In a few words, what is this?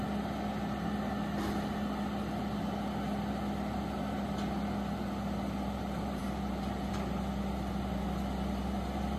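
garbage truck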